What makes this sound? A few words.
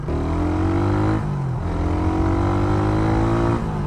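motorcycle engine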